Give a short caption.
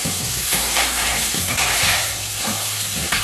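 Metal spatulas scraping across the steel top of a Blackstone flat-top griddle in repeated strokes as diced potatoes are tossed and turned, with the potatoes sizzling underneath.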